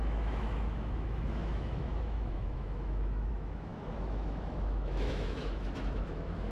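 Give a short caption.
Road traffic passing close by: the engines and tyres of vans and cars, with a steady low rumble.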